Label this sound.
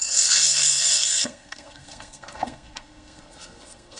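file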